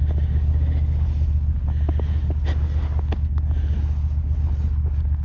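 Loncin 30 hp engine of a Krosh tracked all-terrain vehicle running at a steady speed, a deep even hum, with a few short clicks in the middle.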